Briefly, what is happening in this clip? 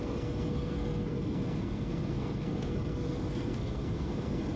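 Cabin noise of a Boeing 737-800 on approach, heard from a window seat beside the wing: the steady rumble of airflow and the CFM56-7B turbofan engines, with a steady engine hum running through it.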